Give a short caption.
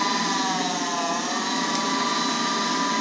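Goodman furnace's draft inducer motor running with a steady whine.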